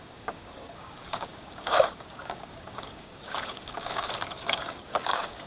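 Kayak paddle dipping into the river: quiet, irregular splashes and drips of water, loudest about one and a half seconds in, with a run of splashes near the end.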